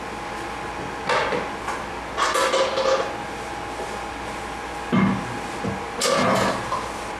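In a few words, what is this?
drill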